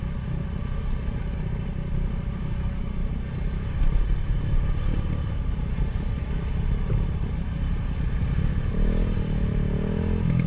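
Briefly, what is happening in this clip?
Dirt bike engine running while riding a trail.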